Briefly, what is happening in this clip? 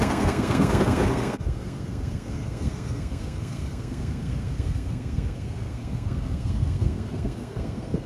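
Riding lawn mower engine running steadily while cutting grass.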